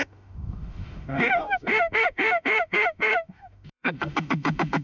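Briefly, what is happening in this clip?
Duck and goose calls blown in fast, evenly paced strings of quacks and honks to work incoming ducks.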